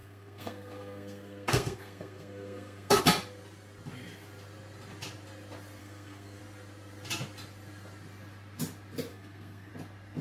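Scattered sharp knocks and clunks of things being handled in a kitchen, a kind of sound typical of cupboard doors and cookware. The loudest come at about one and three seconds in, and fainter ones follow near the end, over a steady low hum.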